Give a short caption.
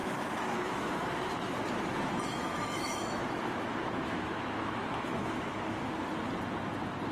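Road traffic on a city street.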